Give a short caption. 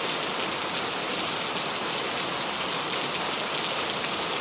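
Heavy rain falling steadily: a dense, even hiss of rain with scattered drop ticks and no change in strength.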